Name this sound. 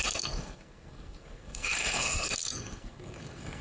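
jingling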